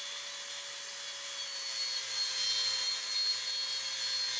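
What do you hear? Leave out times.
High-speed rotary tool with a small abrasive cut-off wheel running and cutting into the gas block on a Kalashnikov-pattern rifle barrel.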